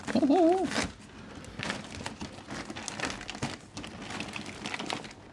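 Miniature Pinscher puppies playing with their toys: scattered rustling and crinkling, with a short wavering whine about half a second in and another brief one near the end.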